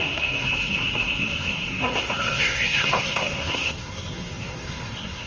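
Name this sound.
animal trill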